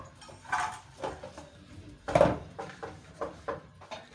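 A cooking spoon knocking and scraping against a stainless steel pot while food is stirred: a string of separate clinks and knocks, the loudest about halfway through.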